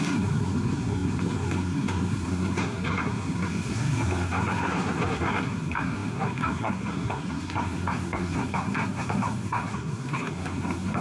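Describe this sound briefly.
LiuGong crawler excavator's diesel engine running steadily under digging load, with spells of clanking and scraping as the bucket works through loose soil.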